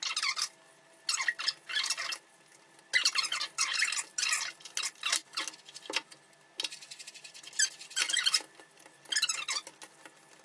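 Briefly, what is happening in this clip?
Hair rustling in bursts as it is handled and drawn through a flat-iron hair straightener, with scattered light clicks.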